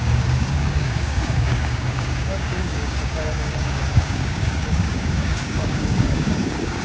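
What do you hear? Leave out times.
Open-air ambience of people passing: indistinct voices of passers-by over a steady low wind rumble on the microphone.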